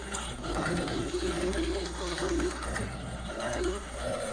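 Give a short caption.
Axial SCX10 III Jeep Gladiator RC crawler's 2300kv brushless motor and gearbox whining as it crawls over rocks, the pitch rising and falling with the throttle.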